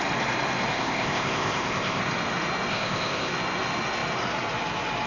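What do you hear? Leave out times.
Cuisinart Precision Master SM50 stand mixer's 500-watt motor running at its top speed, 12, a steady whir with a constant hum.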